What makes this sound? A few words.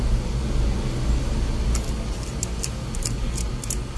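bicycle pump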